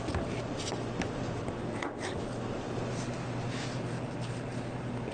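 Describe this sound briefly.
A knife cutting soft white cubes on a plastic cutting board.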